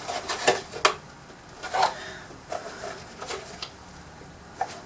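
Hard plastic body of a toy bulldozer model being handled and pried at: a scattering of short, sharp plastic clicks and knocks, about eight in all.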